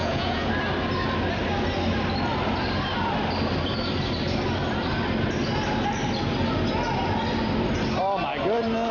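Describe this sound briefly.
Basketballs bouncing on a hardwood gym floor amid steady crowd chatter, all echoing in a large hall.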